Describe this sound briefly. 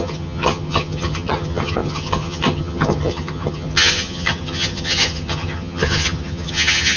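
Hand food preparation.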